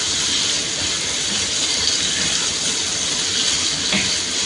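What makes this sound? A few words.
frying pan sizzle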